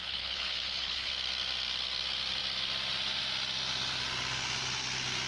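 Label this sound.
tractor engine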